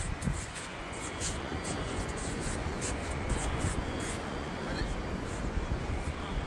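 Steady outdoor rumble of wind and breaking surf on an open beach, with short hissy gusts throughout.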